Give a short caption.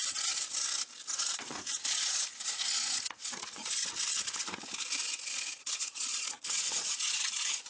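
Sandpaper rubbed by hand over the steel of old pincers: a dry, scratchy rasping in repeated uneven strokes.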